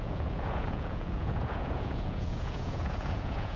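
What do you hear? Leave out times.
Wind buffeting a GoPro HERO11's microphone while skiing at speed, a steady low rumble. Over it comes the hiss and scrape of skis carving on packed snow, swelling with each turn.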